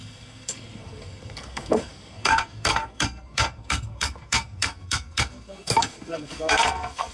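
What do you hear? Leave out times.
A corded power tool run in two loud bursts.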